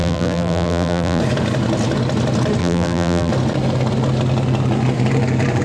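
Several dirt-track stock car engines idling steadily as the cars roll slowly past in a line.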